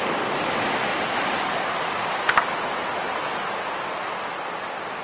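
Steady rush of sea surf breaking beneath the pier, with one brief sharp chirp about two and a half seconds in.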